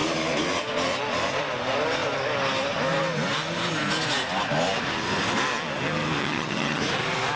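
Several 250cc two-stroke motocross bikes racing, their engines revving up and down over one another as they accelerate out of the dirt corners.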